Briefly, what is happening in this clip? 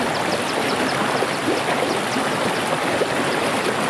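A small, clear, rocky stream at low flow, running over stones with a steady babble of water.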